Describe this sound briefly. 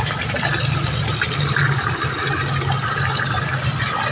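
Shallow water trickling steadily, under a constant high-pitched tone.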